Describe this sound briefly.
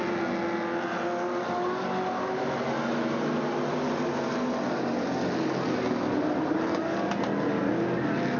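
A pack of UMP street stock race cars with V8 engines racing together. Several engines sound at once, their pitch rising and falling continuously as the cars accelerate and lift through the turns.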